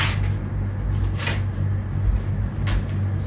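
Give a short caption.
Handling noises in a small room.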